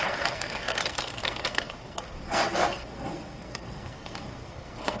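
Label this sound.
pouring pasta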